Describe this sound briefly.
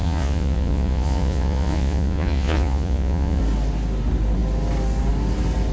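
New Holland Kobelco E50.2 mini excavator heard from its cab: the diesel engine runs steadily under load while the hydraulics whine, rising and falling in pitch as the arm and bucket work. Occasional knocks and scrapes come from the bucket digging silt out of the ditch.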